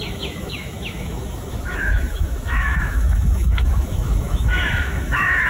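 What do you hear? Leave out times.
A crow cawing repeatedly.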